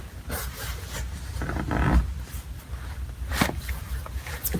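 Soft rustling and scraping from hands handling sneakers and their laces, with a few light clicks and a longer scratchy stretch about two seconds in.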